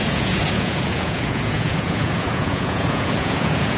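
Steady road-traffic noise: a continuous even hiss with a low rumble underneath, no single vehicle standing out.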